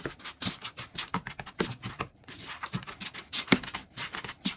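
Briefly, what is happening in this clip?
Silicone spatula stirring brown sugar and cinnamon in a bowl: rapid, repeated gritty scraping strokes of the sugar against the bowl, with a couple of brief pauses.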